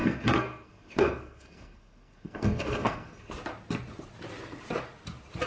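Cardboard box being ripped open by hand: tearing and rustling, one sharp knock about a second in, then scraping and clicks as the flaps are pulled back.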